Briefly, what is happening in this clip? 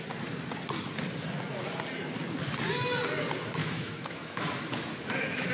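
Basketball dribbled on a hardwood gym floor, repeated bounces among running footsteps, with players and spectators calling out, echoing in the large hall.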